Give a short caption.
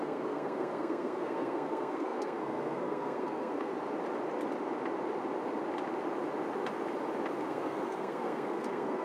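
Steady rushing noise of airflow and engines inside a jet airliner cabin as the plane descends through cloud.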